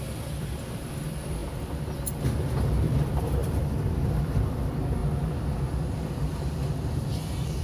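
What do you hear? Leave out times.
Car interior noise while driving slowly on a town street: a steady low rumble of engine and tyres.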